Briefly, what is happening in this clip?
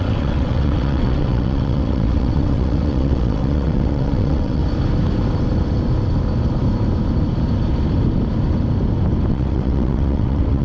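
Steady wind rumble and road noise from riding along a road on a moving motorbike, with the engine's hum underneath.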